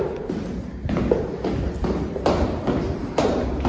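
Footsteps on a hard floor and steps: a string of separate short knocks, roughly one every half second to a second, as someone walks.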